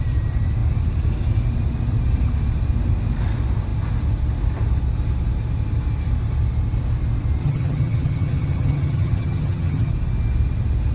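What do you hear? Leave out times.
Steady low rumble with wind and rushing sea heard aboard a loaded container ship pitching through heavy seas.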